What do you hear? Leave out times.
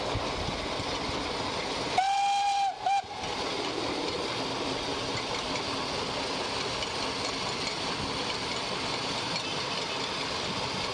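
Whistle of the Mh.6 narrow-gauge steam locomotive.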